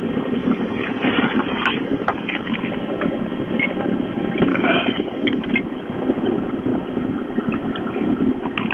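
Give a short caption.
Formula motorboat under way, its engine running at a steady hum, with short irregular splashes of water against the hull.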